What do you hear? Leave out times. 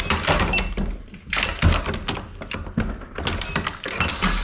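Dillon 750 progressive reloading press being cycled by hand: repeated metallic clanks and clinks from the ram.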